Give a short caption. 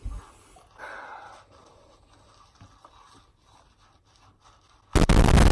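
Soft scraping and small knocks of dishes being washed by hand: a sponge scrubbing a metal mesh strainer.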